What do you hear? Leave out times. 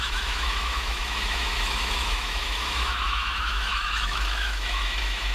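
Racing go-kart's engine running hard under the seat, recorded from the kart itself, with a heavy wind rumble on the microphone. The engine note rises and falls several times as the kart brakes for corners and accelerates out of them.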